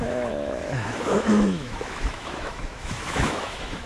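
Small waves washing onto a pebble shore with wind noise on the microphone, and a short stretch of a man's voice about half a second in.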